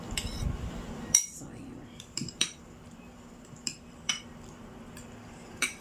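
A metal spoon clinking and scraping against white ceramic bowls as salad is spooned in and mixed: a few scattered sharp clinks, the loudest about a second in.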